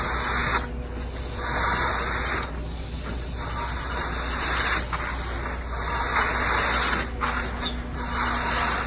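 Hand floats sweeping across wet concrete: a repeated rough scraping swish, rising and falling with each stroke, with a few sharp scrapes.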